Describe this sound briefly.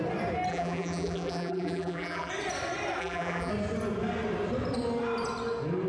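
Basketball being dribbled on a hardwood gym floor, amid players' voices, all echoing in a large gym hall.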